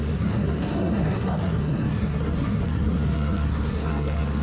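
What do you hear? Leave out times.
An engine running steadily, making a loud, unbroken low drone with some voices in the background.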